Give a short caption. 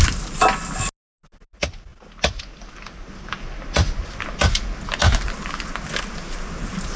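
Metal cooking pots and utensils clinking and knocking at a wood-fired hearth.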